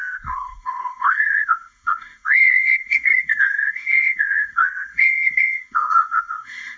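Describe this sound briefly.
A person whistling a cheerful tune by mouth: clear single notes that step up and down, some short and some held, with small slides up into some of the notes.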